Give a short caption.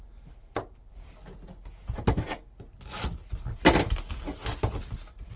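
A trading card pack being handled and torn open.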